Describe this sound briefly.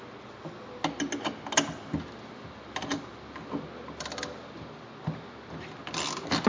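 13 mm socket ratchet and wrench clicking in short irregular runs as the bolts holding a floor scrubber's solenoid valve bracket are loosened, with metal tool clatter.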